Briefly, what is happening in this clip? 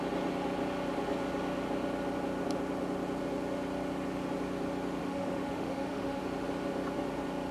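Portable engine-driven generator running steadily at a constant speed, powering the electrofishing gear.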